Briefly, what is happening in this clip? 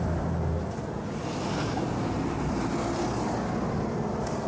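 Low, steady engine rumble of a motor vehicle.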